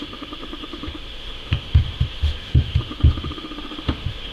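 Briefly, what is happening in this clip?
Soft taps and thuds of hands and a wooden rolling pin pressing floured dough balls flat on a wooden tabletop, over a steady faint hiss.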